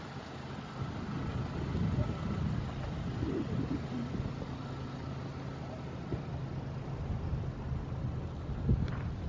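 Compact SUV driving slowly past across a parking lot: a low, steady engine and tyre sound that grows a little louder about one and a half seconds in.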